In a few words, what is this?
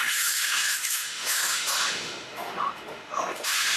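training stick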